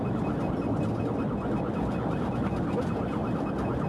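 Police car siren in a fast, repeating warble, heard from inside the pursuing patrol car over steady engine and road noise.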